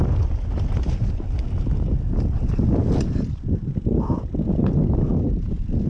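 Wind buffeting the microphone over the rumble of a mountain bike descending a dirt trail at speed, with sharp knocks from the bike over bumps and a short squeak about three and a half seconds in.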